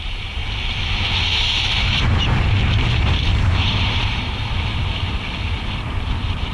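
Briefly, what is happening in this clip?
Airflow of paraglider flight buffeting the microphone.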